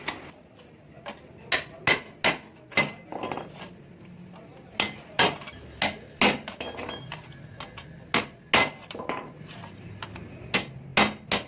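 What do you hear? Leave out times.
Small hammer striking a steel punch held on an old clutch plate, sharp metal-on-metal blows knocking out the rivets of the worn friction lining. The blows come singly and in quick runs of two or three.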